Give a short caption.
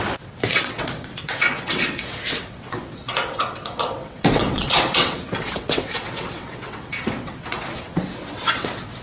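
Irregular knocks, clunks and rattles of a wooden chicken coop on a wheeled metal frame being handled and rolled across a concrete floor.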